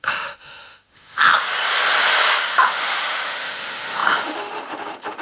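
A man in pain: a short gasp about half a second in, then a long, strained, hissing cry forced out through the teeth for about three seconds, fading toward the end, as a torture machine is turned up on him.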